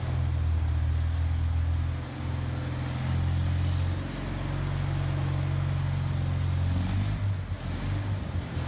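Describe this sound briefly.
The 24 hp Onan gasoline engine of a Multiquip Whiteman ride-on concrete trowel running steadily as the trowel is driven and steered around.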